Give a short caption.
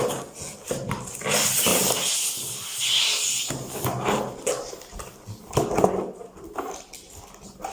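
Inflated latex balloons squeaking and rubbing under the hands as they are twisted, knotted and pressed together.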